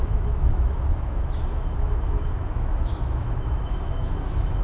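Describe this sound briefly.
Ambience of a light-rail tram platform.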